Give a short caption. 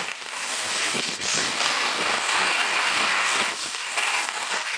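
Skis scraping over hard, icy piste snow on a downhill run, the noise swelling and easing with each turn, with wind rushing over the microphone.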